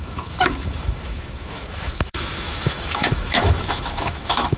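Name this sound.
puppy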